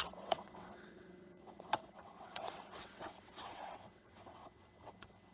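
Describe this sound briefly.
Gloved hands scraping and fumbling as a plastic electrical connector is worked back onto its socket in a diesel engine bay, with a few sharp clicks along the way. A steady low hum runs underneath.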